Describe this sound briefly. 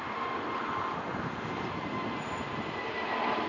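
Jet engines of an Airbus A320-family airliner at takeoff power during climb-out: a steady rush of noise with a whine that slowly falls in pitch.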